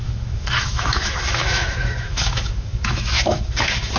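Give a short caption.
Paper index cards being slid, gathered and laid down on a tabletop: a few soft, irregular rustles and taps.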